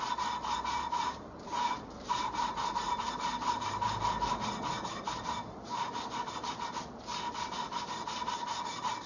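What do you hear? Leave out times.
Triumph Spitfire valve being hand-lapped into its seat in the cast-iron cylinder head with coarse grinding paste.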